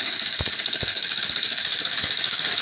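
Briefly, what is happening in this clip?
Small electric motors and plastic gearboxes of battery-powered Plarail toy trains whirring steadily under load as two locomotives push head to head along the track.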